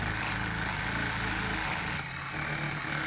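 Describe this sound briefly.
Small 12–24 V DC motor running a homemade coconut grater, its belt-driven drum of drink-can metal on PVC pipe rasping coconut flesh with a steady hum and rattle.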